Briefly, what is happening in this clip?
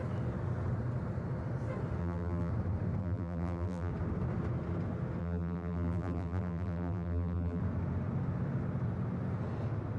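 Steady drone of a vehicle's engine and tyre noise heard from inside the cabin while driving, a low hum that drifts slightly in pitch.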